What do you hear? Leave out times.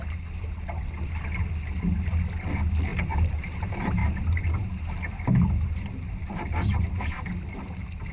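Water rushing and splashing along the hull of a small sailing trimaran under way, with a steady low wind rumble on the microphone and irregular slaps of water and spray.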